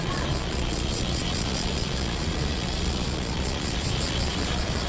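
Small passenger ferry's engine running steadily as the boat pulls away from the pier, heard on the open upper deck, with a fast high pulsing about five times a second over it.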